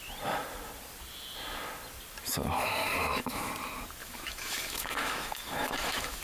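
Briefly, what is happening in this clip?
Irregular clicks, knocks and rustling from moving about and handling camera gear.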